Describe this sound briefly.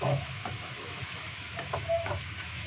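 Sliced shallots sizzling as they fry in oil in a wok, with a wooden spatula scraping and knocking against the pan as they are stirred, many short knocks throughout.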